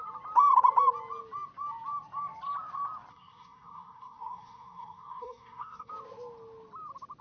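Zebra dove (perkutut) singing: several phrases of quick, bubbling coos with a lower drawn-out note among them, the loudest phrase about half a second in.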